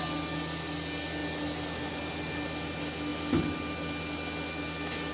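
Automatic-labeling nesting CNC router running its labeling cycle, a steady machine hum with several steady tones as the gantry travels across the table. A single short thump about three seconds in.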